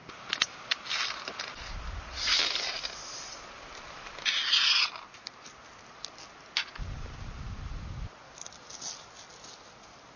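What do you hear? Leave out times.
Plastic brackets being worked onto an aluminium rail by hand: scattered clicks and scrapes with short rasping rustles.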